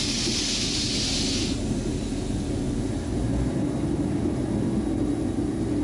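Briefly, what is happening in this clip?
RA2 diesel train running along the line, heard from the driver's cab: a steady low rumble of engine and wheels on the rails.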